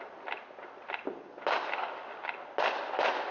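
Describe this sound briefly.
Irregular barrage of bangs and pops from New Year's fireworks and celebratory gunfire: about fourteen louder reports, each with an echoing tail, over a constant patter of smaller crackles.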